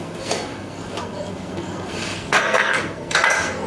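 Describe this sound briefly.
Kitchenware being handled on a counter: a few light clinks.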